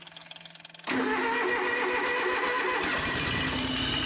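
Small utility tractor started by jumping the contacts on its starter solenoid: the starter cranks suddenly about a second in, and about two seconds later the engine catches and runs with an even low pulsing.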